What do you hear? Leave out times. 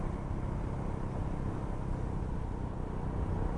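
Suzuki Address 110 scooter's single-cylinder four-stroke engine running under way, its pitch rising and falling gently as the throttle and speed change, over a steady low rumble.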